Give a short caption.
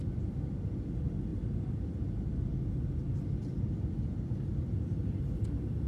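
Airliner cabin noise on approach to landing, heard from a window seat beside the wing: a steady, loud low rumble of the jet engines and rushing air through the cabin wall.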